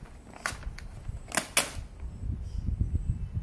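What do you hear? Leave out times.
Blue adhesive vinyl wrap film being handled and smoothed by hand over a motorcycle seat cowl: about five sharp crackles of the film, with soft rubbing and handling noise in between.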